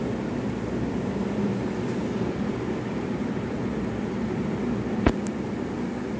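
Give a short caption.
Steady low mechanical hum, of the kind a room fan or air conditioner makes.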